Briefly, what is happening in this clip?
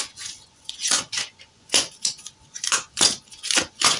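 A deck of tarot cards being shuffled by hand.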